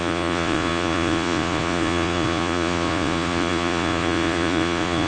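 Fire engines' engines and pumps running steadily: a constant mechanical hum with a faint, steady high whine.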